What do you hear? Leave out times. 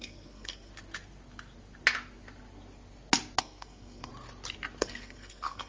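Eggs being cracked over a mixing bowl: sharp taps of eggshell.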